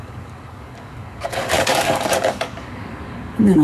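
Small pieces of glass crystal clicking and rattling against each other as they are picked up, a cluster of clicks lasting about a second, starting about one and a half seconds in.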